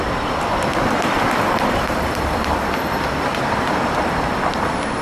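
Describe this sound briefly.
City road traffic at a busy intersection.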